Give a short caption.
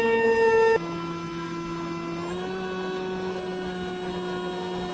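Electric motor and propeller of a ZOHD Talon GT Rebel FPV plane whining steadily at throttle, heard from the onboard camera over a rush of wind.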